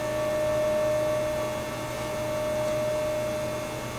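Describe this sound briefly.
Metal singing bowls ringing with long, steady tones.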